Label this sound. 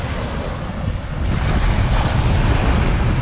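wind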